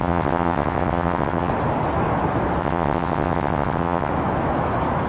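Steady rushing of a strong wind blowing across the microphone.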